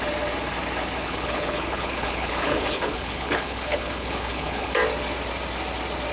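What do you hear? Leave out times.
Truck diesel engine running steadily to power the hydraulics of a HIAB loader crane while the boom is raised and lowered.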